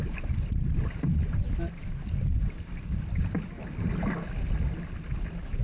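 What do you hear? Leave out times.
Water splashing from the paddle strokes of a two-man racing canoe under way, under steady wind noise on the microphone.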